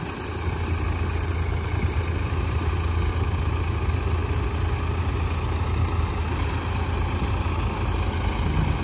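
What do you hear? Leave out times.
Eicher 557 tractor-mounted Dasmesh 912 combine harvester running steadily while unloading grain into a trolley.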